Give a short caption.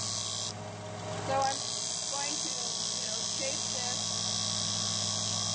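Benchtop belt-and-disc sander running with a steady motor hum while a tool-steel bar is ground on its sanding disc, throwing sparks; the grinding hiss comes and goes as the steel is pressed on and lifted off.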